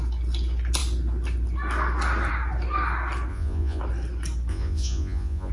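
A person chewing food softly, with a few small clicks about one and three seconds in.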